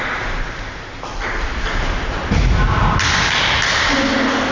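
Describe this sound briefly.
Table tennis rally: a celluloid ball clicks back and forth off the rubber paddles and bounces on the table again and again.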